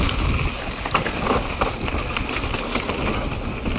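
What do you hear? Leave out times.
Wind buffeting the microphone over a low rumble, with scattered light clicks and rattles.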